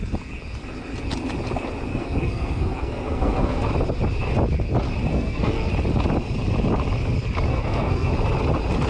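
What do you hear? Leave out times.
Mountain bike riding fast downhill on a dirt singletrack: steady wind rush on the camera microphone over tyre rumble on the dirt, with frequent clicks and rattles from the bike over bumps.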